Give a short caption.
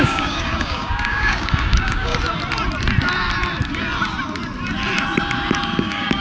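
Players shouting across an open football pitch.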